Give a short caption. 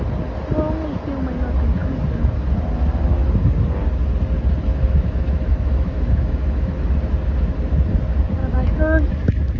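Steady low rumble of Norfolk Southern diesel locomotives in a rail yard, with a faint steady hum and wind buffeting the microphone.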